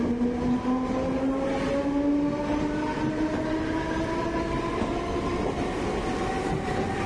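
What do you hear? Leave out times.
Passenger express coaches rolling past at close range, wheels rumbling steadily on the rails.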